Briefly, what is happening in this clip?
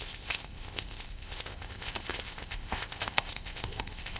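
Crinkling of a Pop Rocks candy packet handled and rubbed between the fingers close to the microphone, in irregular crackly swells with small clicks.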